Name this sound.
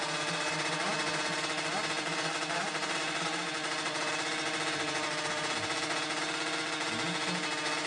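motorcycle engine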